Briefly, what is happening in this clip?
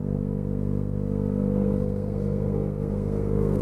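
Baotian BT50QT-9D scooter's 50cc four-stroke 139QMB engine with a DB Killer exhaust, running steadily at high revs under way with wind on the helmet microphone.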